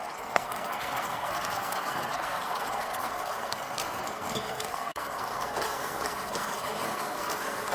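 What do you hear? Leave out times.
Caramel sauce boiling hard in a small saucepan, a steady bubbling, crackling hiss as whipping cream is added to the hot caramelized sugar.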